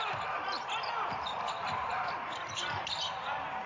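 Basketball being dribbled on a hardwood court, with short squeaks of sneakers on the floor and faint voices on the court.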